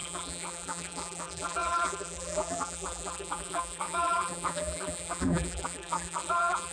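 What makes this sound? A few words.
pigs and chickens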